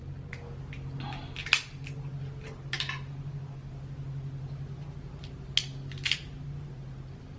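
Cooked Dungeness crab shell cracked and snapped apart by hand, a few sharp cracks about one and a half, two and a half and five and a half seconds in, over a steady low hum.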